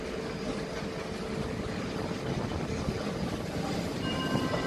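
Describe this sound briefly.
České dráhy InterPanter electric multiple unit rolling past on the station tracks, its rumble growing louder as it comes closer.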